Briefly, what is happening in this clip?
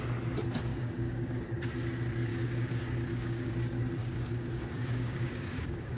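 Small electric drive motors and vacuum fan of a homemade robot vacuum car running steadily as it drives itself around the floor.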